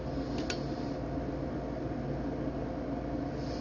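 Steady low background hum of the workshop, with a couple of faint metallic clicks a little over half a second in as steel calipers are set against the cast-iron exhaust port.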